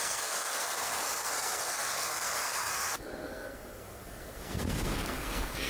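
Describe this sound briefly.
Small waves of the sea washing over a pebble and shell beach: a steady hiss of surf.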